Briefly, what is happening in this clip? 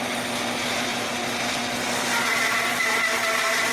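Homemade belt-driven bandsaw mill with a 1/3 hp electric motor starting up and running steadily with its band blade spinning.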